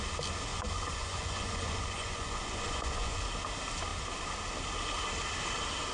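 Heavy surf and surge churning over a rocky reef edge, heard muffled through a camera's underwater housing as a steady low rumble and hiss. A few sharp knocks cut through, the loudest about half a second in.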